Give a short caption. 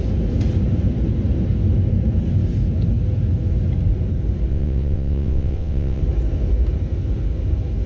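Steady low rumble inside the cabin of a Southwest Airlines Boeing 737 as it taxis on the ground at night, engines running and wheels rolling, with a few light clicks.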